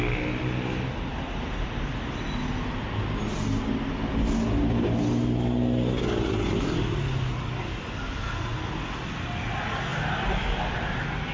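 Road traffic passing close by on a city street. One vehicle's engine rises in pitch and grows loudest about six seconds in, then drops in pitch as it passes and fades.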